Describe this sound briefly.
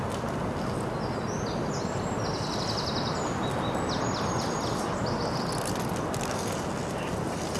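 Outdoor town ambience: a steady wash of background noise.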